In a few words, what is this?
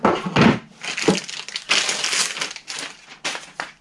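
plastic packaging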